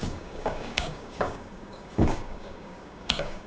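A stiff folded card display and its box being handled on a wooden table: scattered light taps, clicks and paper rustles, with one louder knock about two seconds in.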